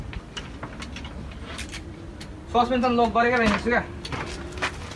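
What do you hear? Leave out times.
A mountain bike being ridden up concrete steps: irregular knocks and clatter of the tyres and frame landing on the step edges.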